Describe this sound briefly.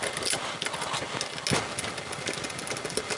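Small clicks, taps and rattles of a car radio control unit's circuit boards and plastic housing being handled as its screen is freed, with a fast patter of faint ticks and a few sharper clicks.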